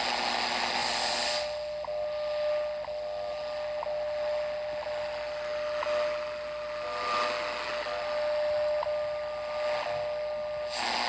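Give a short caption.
Philips D1835 shortwave radio tuned between stations.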